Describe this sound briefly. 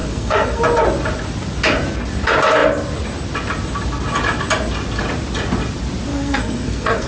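Scattered light metal clicks and knocks from a physician's balance scale's height rod being slid up and set on the head for a height reading.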